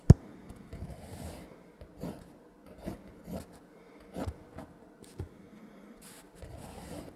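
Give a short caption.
Pentel Graph Gear 1000 mechanical pencil scratching over Fabriano sketchbook paper in short repeated strokes as lines are sketched.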